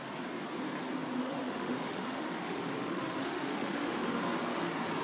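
Hydronic heating boiler and its circulator pump running: a steady mechanical hum and rush that grows slowly louder.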